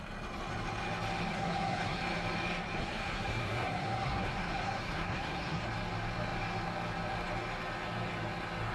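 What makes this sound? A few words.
motor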